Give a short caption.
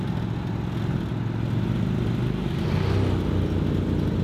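Porsche 718 Cayman GT4 RS's naturally aspirated 4.0-litre flat-six accelerating hard through the gears: the engine note climbs in pitch again and again, dropping sharply at each quick upshift.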